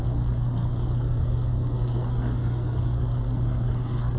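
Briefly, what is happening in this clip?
Steady low electrical hum over faint background noise.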